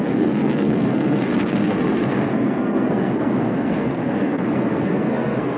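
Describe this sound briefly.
Ballistic missiles launching from their silos: a continuous rushing rocket-exhaust rumble.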